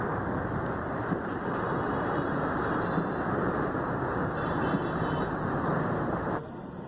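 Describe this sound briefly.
Steady, loud road-traffic noise from a busy main road.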